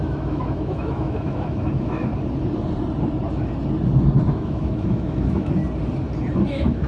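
Steady low rumble of a passenger train carriage running along the track, heard from inside, with faint voices over it. The rumble swells louder for a moment about four seconds in.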